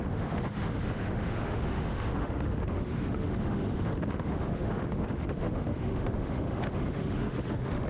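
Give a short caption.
Heavy, steady wind buffeting on the microphone while riding a Kawasaki Ninja ZX-10R sport bike at highway speed, with the bike's running noise mixed in underneath.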